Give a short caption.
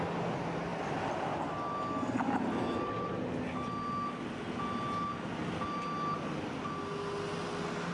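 Heavy vehicle engines running steadily amid traffic noise on a construction site.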